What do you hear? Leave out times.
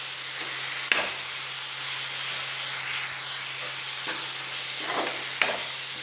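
Chopped onions, tomatoes and green chillies sizzling in oil in a nonstick kadai as a spatula stirs and scrapes through them, with a few sharp clicks of the spatula against the pan. A steady low hum runs underneath. The onion-tomato base is being cooked down for a prawn thokku.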